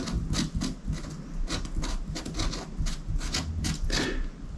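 Marker pen writing on the textured fiberglass hull: a quick, irregular run of short faint strokes as letters are drawn.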